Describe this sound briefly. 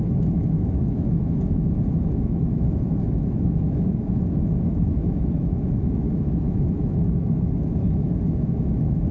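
Airliner cabin noise during the climb after takeoff.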